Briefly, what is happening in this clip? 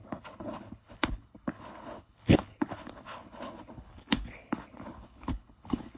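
A Samsung Galaxy Tab A8's cardboard retail box being worked open by hand: scratchy scraping and tearing, with scattered sharp clicks and taps.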